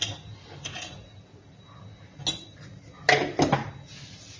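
A spoon stirring a dry mixture of flattened rice and peanuts in a stainless steel pan: scraping with a few sharp knocks of the spoon against the pan, the loudest pair about three and a half seconds in.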